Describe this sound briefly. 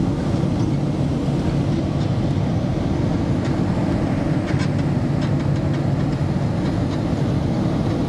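Steady engine and airflow noise inside the cabin of a Boeing 767-300 on final approach, heard from a window seat over the wing. A low hum in it swells and fades several times.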